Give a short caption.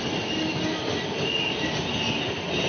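Electric-hauled passenger train of red-and-white coaches passing close by, its wheels rolling steadily over the rails.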